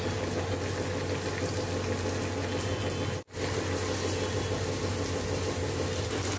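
Homemade white butter melting and bubbling in a kadhai over a gas flame, a steady sizzling, bubbling noise over a low hum: the first stage of cooking butter down into ghee. The sound cuts out for an instant about three and a half seconds in.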